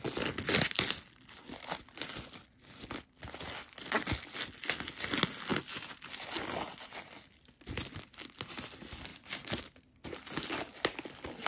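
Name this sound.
packaging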